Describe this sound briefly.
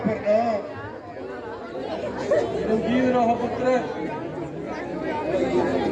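Speech: a man talking, with the chatter of other voices around it.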